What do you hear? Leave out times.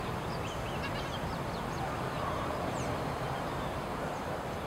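Birds calling and chirping over a steady outdoor ambience, with many short calls throughout.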